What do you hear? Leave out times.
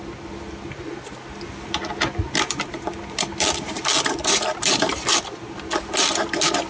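Small ratchet and socket clicking in bursts as a carburettor mounting nut is wound down and tightened on a Stihl BG86 two-stroke blower.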